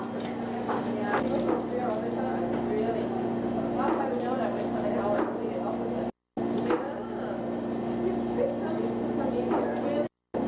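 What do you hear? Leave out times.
Knife chopping food on a cutting board in irregular knocks, over a steady low hum.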